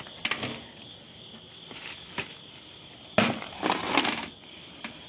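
Raccoons crunching dry cat kibble: a few scattered crunches, then a louder run of crunching about three and a half seconds in.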